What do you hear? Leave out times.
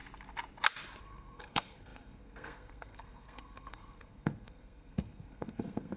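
Sony TPS-L2 Walkman cassette player being handled while a cassette is loaded into it.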